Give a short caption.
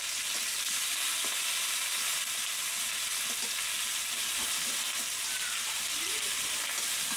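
Masala-coated mrigal fish steaks sizzling steadily in hot oil in a metal kadai, frying slowly on a low flame, with a metal spatula scraping the pan as the pieces are turned.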